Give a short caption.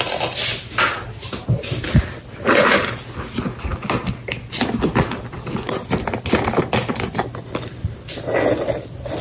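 Small beads, sequins and glitter being shaken out of plastic toy containers onto a tray of slime: irregular rattling, clicking and light pattering, with the plastic containers knocking and rubbing as they are handled.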